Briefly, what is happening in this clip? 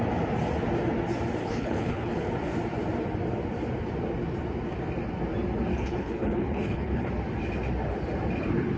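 Kinki Sharyo–Kawasaki electric train running at speed, heard from inside the car as a steady rumble of wheels and running gear.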